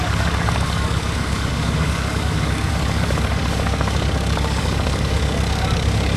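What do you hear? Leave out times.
Steen Skybolt biplane's piston engine and propeller running steadily as it taxis past.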